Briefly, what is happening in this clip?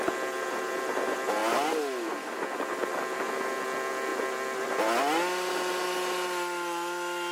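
Portable band sawmill running as its blade cuts pine logs. The engine note drops away and climbs back up several times as the saw is throttled down and brought back up between passes.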